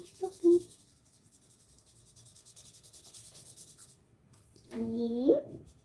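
Felt-tip marker scribbling back and forth on paper while colouring in, a faint fast even run of strokes that stops about three and a half seconds in. A child's voice sings a few short syllables at the start and makes a short rising hum near the end.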